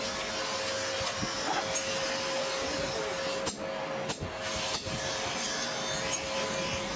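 Steady whir of a forge air blower with a constant hum, broken by several sharp strikes at irregular intervals: a hammer driving a hot-cut chisel into the glowing leaf-spring steel on the anvil.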